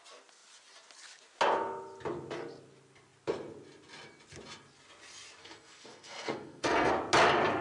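Hammering as a side board is fitted to a walk-behind tractor's trailer: about five separate knocks, each ringing briefly, the loudest two close together near the end.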